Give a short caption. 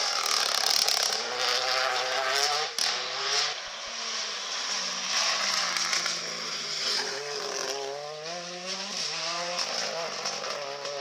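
Rally cars at racing speed through a tarmac hairpin, engines revving hard through gear changes, the pitch climbing and dropping again and again.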